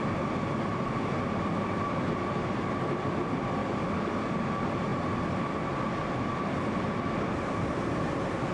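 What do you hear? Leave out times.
Fruit-processing line machinery running: electric motors and pumps giving a loud, steady drone with a constant high whine.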